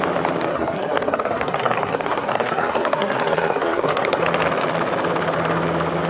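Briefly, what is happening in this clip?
NH90 military helicopter flying low: steady rotor and turbine noise with a constant low drone.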